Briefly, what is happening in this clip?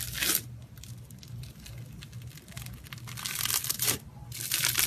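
Hands pressing and squishing slime.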